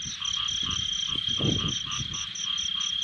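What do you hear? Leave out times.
A steady chorus of frogs calling in rapid pulses.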